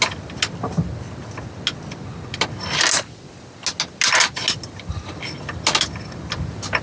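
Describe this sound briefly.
Scattered light clicks and taps of a compression tester's metal fittings and rubber hose being handled and unscrewed at a motorcycle's spark plug well.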